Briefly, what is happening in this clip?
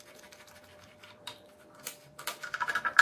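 Workshop clatter of tools and steel gearbox parts during the teardown of a ZF 16S 151 sixteen-speed truck gearbox. There are irregular knocks and clanks.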